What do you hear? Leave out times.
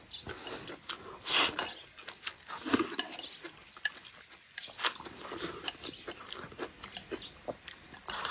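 A person chewing and crunching mouthfuls of stir-fried pickled sour long beans with meat and lettuce, with repeated sharp mouth clicks and bites.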